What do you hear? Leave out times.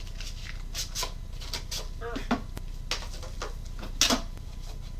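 Plastic shrink wrap crinkling as it is pulled off a cardboard-and-tin trading card box, with scattered rustles and clicks of the box being handled.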